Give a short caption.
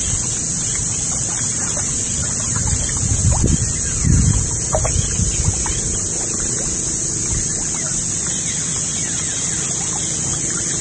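Shallow sea water sloshing and lapping around a small outrigger boat and a wading man, with wind buffeting the microphone and a steady high hiss underneath.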